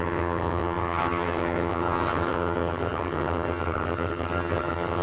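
Jet airliner engines running steadily: an even rumble with a steady whine in it.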